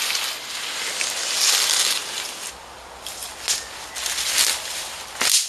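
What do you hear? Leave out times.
Footsteps through tall nettles and undergrowth, leaves rustling against legs, with a few sharp snaps.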